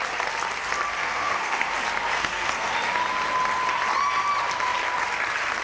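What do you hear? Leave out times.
Audience applauding steadily in a concert hall.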